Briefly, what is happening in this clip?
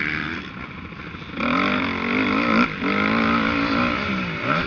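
Honda 250 motocross bike's engine running hard on the throttle, its pitch wavering up and down as the throttle opens and closes.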